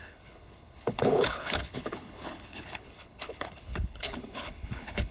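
Hard plastic interior door trim piece being handled after being pulled free. It scrapes and knocks against the door panel, with a cluster of clicks and knocks about a second in and single sharp knocks later.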